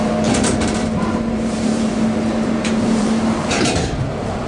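KONE traction elevator car in motion, with the steady hum of its drive and a few light clicks about half a second in. The hum stops about three and a half seconds in with a short clatter of clicks and knocks.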